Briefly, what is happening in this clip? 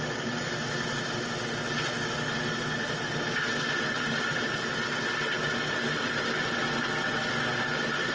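Mini benchtop drill press running, its twist bit cutting into an aluminum part.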